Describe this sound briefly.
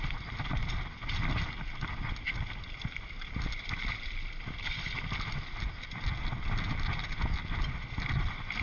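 Mountain bike riding fast down a wet, rocky forest trail, heard from a chest-mounted action camera: an uneven rumble of tyres over wet gravel and stones with splashes through puddles, wind on the microphone, and frequent clatters and knocks from the bike.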